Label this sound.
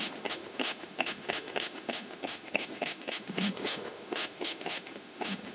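spray bottle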